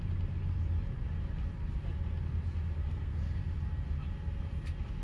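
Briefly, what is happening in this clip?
Steady low rumble inside a jet airliner's cabin: engine and airflow noise on the arrival into the airport, with a few faint clicks.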